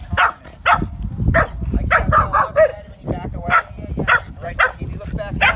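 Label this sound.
dog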